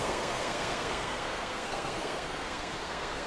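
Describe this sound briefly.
Sea waves washing onto a shore.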